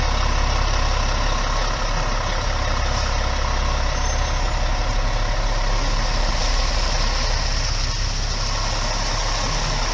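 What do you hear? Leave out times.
Fire engine's diesel engine running steadily as the truck backs slowly into the firehouse bay.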